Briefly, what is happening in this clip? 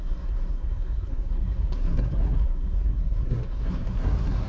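Car driving on an unpaved dirt road, heard from inside the cabin: a steady, heavy low rumble of engine and tyres on the rough surface.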